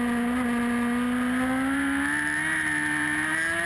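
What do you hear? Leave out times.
Superbike racing engine recorded onboard at high revs, the pitch rising and falling as the rider works through the gears.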